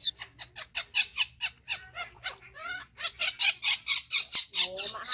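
Baby macaque screaming in rapid, high-pitched cries, about five a second, in distress at being washed. Near the end the cries turn into drawn-out squeals that bend in pitch.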